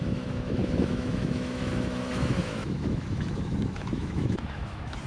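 Wind buffeting the microphone, with a boat engine running steadily nearby. Its hum drops in pitch and stops about two and a half seconds in.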